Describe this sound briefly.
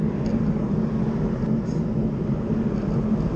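Steady wind rush and tyre rolling noise on a handlebar-mounted camera as a bicycle rides along a paved cycle path, with cars now and then passing on the road alongside.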